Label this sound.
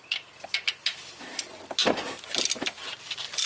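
ratchet wrench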